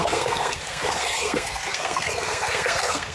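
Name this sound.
river water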